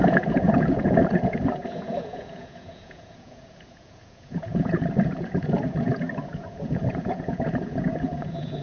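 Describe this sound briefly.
A scuba diver's breathing heard underwater.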